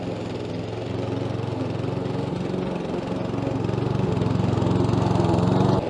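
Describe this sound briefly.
Stihl RM4 RTP petrol mulching lawn mower running and cutting through long, thick grass.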